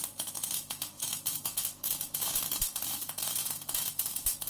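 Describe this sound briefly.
MIG welding arc from a Cebora Snap-MIG welder, running a continuous bead on steel angle iron.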